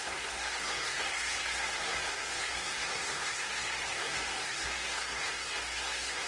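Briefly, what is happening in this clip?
Audience applauding steadily, a dense, even clapping with no pause.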